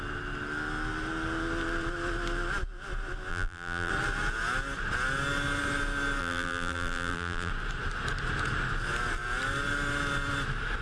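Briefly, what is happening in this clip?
Yamaha Banshee ATV's two-stroke twin-cylinder engine, on Toomey T5 expansion-chamber pipes, running under load as it is ridden.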